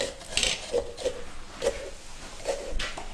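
Small hand pumpkin-carving saws rasping through pumpkin rind, with tools and spoons clinking on the stone countertop, in a string of short strokes.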